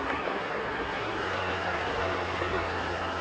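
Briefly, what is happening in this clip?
Boeing 747-400 jet engines at takeoff power, a steady broad roar that slowly fades as the airliner rolls away down the runway.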